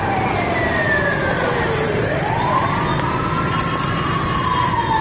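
An emergency vehicle's siren wailing: its tone falls slowly, sweeps quickly back up about two seconds in, then falls slowly again. Motorbike and road traffic rumble steadily underneath.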